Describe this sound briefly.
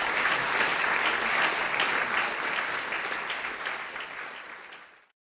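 Audience applauding.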